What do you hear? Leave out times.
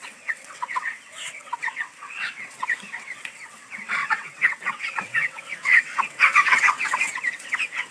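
A flock of 24-day-old broiler chickens calling.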